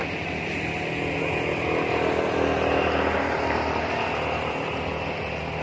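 A vehicle engine running past, its drone swelling about two to three seconds in and easing off again, over a steady high hiss.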